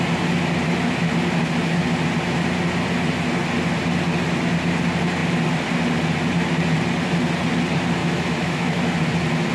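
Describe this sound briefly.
Steady, unchanging machine hum with hiss: a low drone of several held tones, like a running fan or air-conditioning unit in a room.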